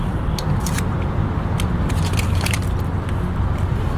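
Scattered small metallic clicks and rattles from a fish lip-grip tool being handled and clamped onto a landed striped bass, over a steady low rumble.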